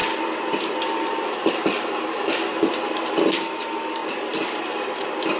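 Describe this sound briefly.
A dog eating popcorn off a wooden floor, with irregular sharp crunches and clicks, over a steady mechanical hum with a faint high whine.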